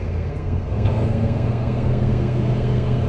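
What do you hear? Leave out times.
Excavator's diesel engine heard from inside the cab, running with a steady hum.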